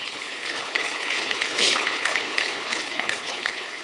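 An audience applauding, many hands clapping together; the applause swells about half a second in and dies away near the end.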